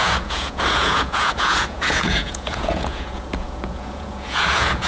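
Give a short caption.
Ceramic knife sawing through thick grapefruit rind and pith on a wooden cutting board, in quick back-and-forth strokes.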